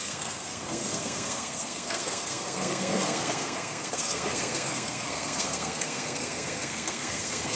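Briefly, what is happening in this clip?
REO 6x6 army truck driving slowly over rough, rocky ground, heard close up from beneath the chassis: a steady, noisy rumble of engine and running gear.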